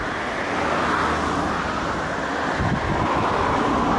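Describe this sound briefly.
Steady outdoor background noise.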